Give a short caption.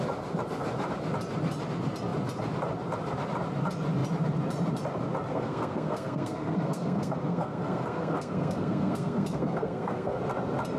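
LNER A3 steam locomotive No. 60103 "Flying Scotsman" hauling a passenger train past at speed.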